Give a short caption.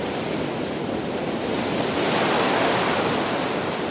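Small ocean waves breaking and washing up a sandy beach.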